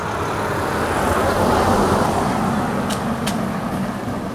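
A car driving past on the road nearby: its tyre and engine noise swells to a peak about two seconds in, then fades as it drives away.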